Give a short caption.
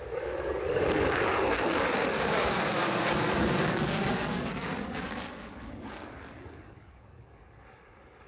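Jet aircraft flying past.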